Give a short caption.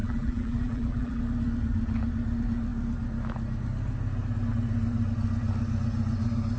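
1983 Alfa Romeo Spider Veloce's 2.0-litre twin-cam four-cylinder engine idling steadily on its own, foot off the gas, as it warms after a cold start.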